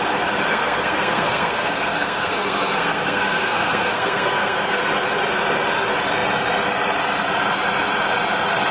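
Handheld gas blowtorch burning with a steady, even roar, cutting in suddenly at the start.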